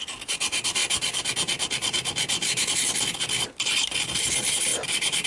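Needle file rasping in quick, even back-and-forth strokes on a small metal knife-handle part held in a bench vise, taking off burrs so the part will fit snugly. The strokes break off briefly about two-thirds of the way through, then resume.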